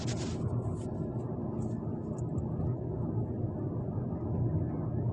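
Steady engine and tyre rumble of a Hyundai hatchback being driven, heard from inside the cabin. A brief scratchy rustle comes just after the start, and a smaller one a second or so in.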